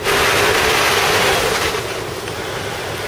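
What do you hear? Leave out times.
A person blowing long, steady breaths into a smouldering tinder bundle to bring the ember to flame.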